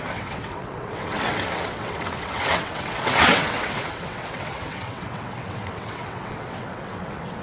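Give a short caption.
Coleman Sundome tent fabric rustling and flapping as it is unrolled and shaken out by hand, with a few louder swishes.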